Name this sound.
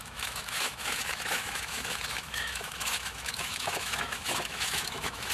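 aluminium foil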